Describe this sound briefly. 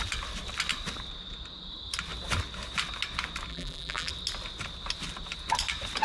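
Trials bike clattering as the rider hops and balances on a log and boulder: irregular sharp clicks and knocks from tyres, wheels and frame. A faint steady high tone sounds behind them.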